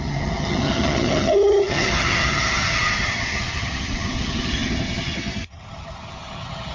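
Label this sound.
train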